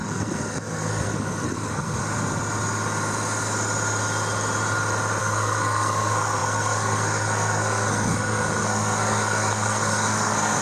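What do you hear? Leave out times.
John Deere 7220 tractor's PowerTech 6.8-litre six-cylinder diesel running steadily.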